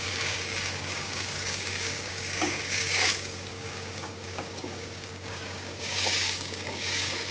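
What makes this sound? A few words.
frying food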